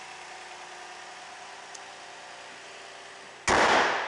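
A 2012 Toyota Highlander's 3.5-litre V6 idling steadily, then near the end the hood is slammed shut with one loud bang that rings away over about a second.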